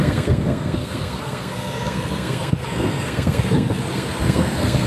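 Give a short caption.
John Deere combine harvester running while cutting and threshing dry soybeans: a steady engine drone mixed with the noise of the threshing machinery and crop.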